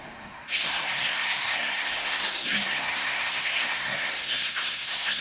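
Kitchen faucet running onto a stainless steel sink while a duck breast is rinsed by hand in the stream. The water starts suddenly about half a second in and then runs steadily.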